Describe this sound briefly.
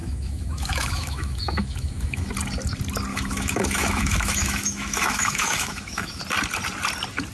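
Water and small fish being poured from a plastic bucket into a pond, splashing and trickling.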